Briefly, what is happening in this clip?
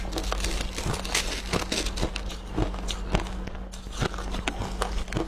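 Shaved ice crunching and crackling densely as a metal spoon scoops through a tub of it and mouthfuls are chewed. A low steady hum runs underneath.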